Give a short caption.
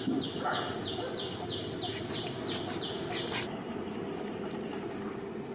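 Macaques making short noisy calls, several times.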